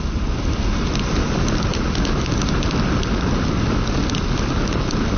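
Strong wind rushing over the microphone of a motorcycle riding at speed through a rainstorm, with many sharp ticks of raindrops striking near the microphone.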